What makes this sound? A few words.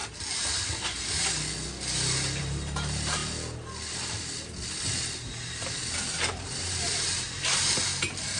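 mechanism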